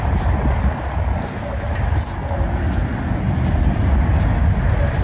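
Low, uneven rumble of wind buffeting the microphone of a phone carried on a moving bicycle, with two brief sharp clicks.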